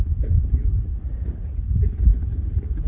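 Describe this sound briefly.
Wind buffeting the microphone: a low, uneven rumble, with a few faint ticks through it.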